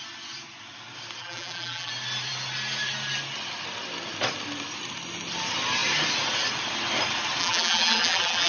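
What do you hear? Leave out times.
Arc welding on a steel truck axle housing: the arc crackles and hisses steadily.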